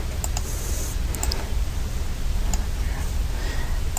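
A few faint, scattered computer mouse clicks over a low steady hum.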